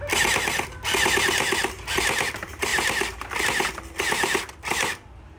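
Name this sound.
gel blaster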